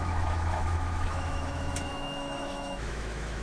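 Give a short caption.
A tour boat's engine runs with a steady low drone.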